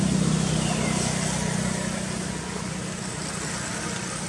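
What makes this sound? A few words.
vehicle engine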